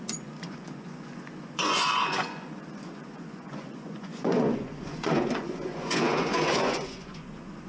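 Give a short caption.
Irregular knocks, clanks and rattles of hard objects being handled.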